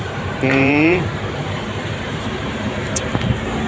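Steady street-traffic noise from a city road, an even rush with no distinct engine, broken by one short sharp click about three seconds in.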